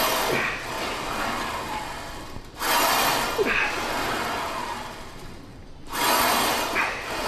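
Sounds of a weight-training set: three noisy rushes about three seconds apart, one per rep, each loudest at its start and fading away.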